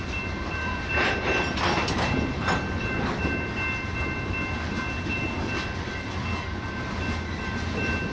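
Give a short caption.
Freight train of covered hopper cars rolling past: a steady rumble and clatter of steel wheels on the rails, with a steady high-pitched ringing held throughout.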